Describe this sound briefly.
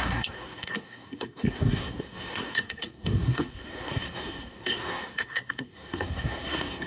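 Irregular metallic clicks, clinks and knocks of hand tools and metal parts being worked on a trailer's brake assembly.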